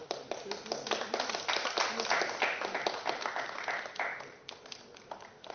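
Audience applauding: the clapping starts suddenly, builds to a peak two to three seconds in, then thins out to a few scattered claps near the end.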